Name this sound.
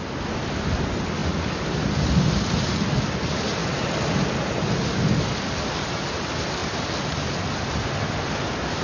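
thunderstorm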